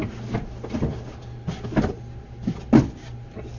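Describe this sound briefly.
Knocks, thumps and scuffs of heavy cardboard card boxes being handled and moved, over a steady electrical hum.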